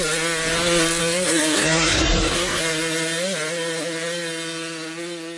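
Dirt bike engine running at a steady pitch with small blips of the throttle, slowly fading out near the end.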